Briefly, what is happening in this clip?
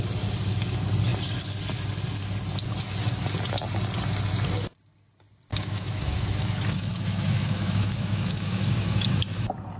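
Hot oil sizzling and bubbling steadily as battered pieces deep-fry in a steel karahi.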